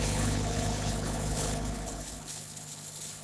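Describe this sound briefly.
Diesel engine of a SealMaster SP 300 Dual sealcoating machine running steadily while the machine drives and turns.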